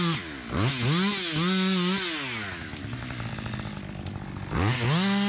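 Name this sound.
chainsaw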